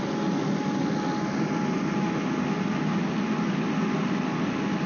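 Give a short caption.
Steady hum and rush of a CO2 laser cutter's fans and air assist running while it works on a golf ball.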